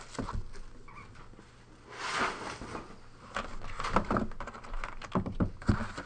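Hands handling a cardboard trading-card box and a clear plastic card case: a soft rustle a little over two seconds in, then a series of light clicks and taps.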